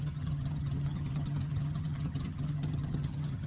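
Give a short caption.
ATV engine running steadily at idle, an even low rumble with no revving.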